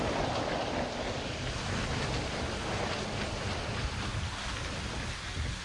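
Heavy wind rumble on the microphone over the rush of water and spray along the hulls of a Diam 24 trimaran sailing under way. The noise is steady and loud.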